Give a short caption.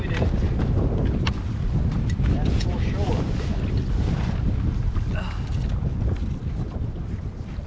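Wind buffeting the camera microphone in a steady, heavy low rumble, with a few faint knocks against the boat deck.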